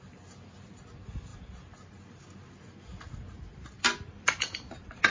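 Metal hand tools and small steel engine parts clinking: a quiet stretch, then a quick cluster of sharp metallic clinks about three and a half seconds in.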